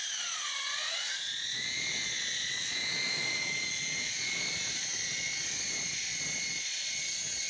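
Handheld angle grinder with a sanding disc (regmal) running on marble, sanding and smoothing the stone. Its high whine starts suddenly, dips sharply in pitch about half a second in and climbs back, then holds steady.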